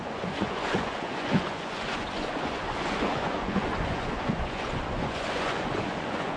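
River whitewater rushing and splashing steadily around a canoe running a rapid, with a few soft knocks of water against the hull.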